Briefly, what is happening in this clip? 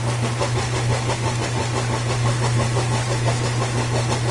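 Steady low hum with a faint hiss underneath, unchanging throughout: room tone picked up by the microphone.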